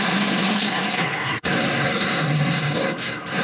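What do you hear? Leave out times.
Gouge cutting a large wood blank spinning on a lathe.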